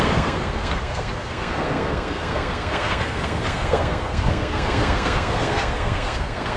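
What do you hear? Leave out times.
Small waves washing onto a pebble beach, with wind buffeting the microphone.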